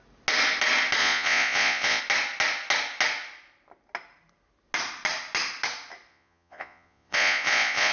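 Hammer striking a steel drift to tap a link pin out of a VW Beetle's front spindle, metal on metal. The blows come in three quick runs of about four a second with short pauses between, each blow ringing. The pin is going out easily.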